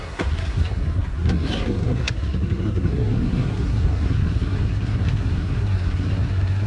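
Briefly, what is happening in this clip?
Jet Extreme outboard water-jet motor on an inflatable boat, being tried out under way after a water-pump repair.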